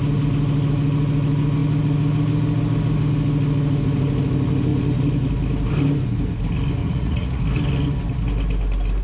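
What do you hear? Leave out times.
Built 1970 LT-1 350 small-block V8 with Edelbrock dual quads and Flowmaster mufflers, on a cold start.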